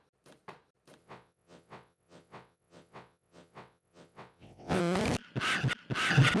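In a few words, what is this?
punching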